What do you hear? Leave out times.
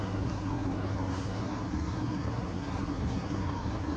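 Lower-deck interior sound of an Alexander ALX400 double-decker bus under way.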